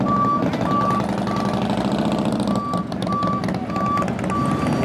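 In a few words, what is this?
reversing alarm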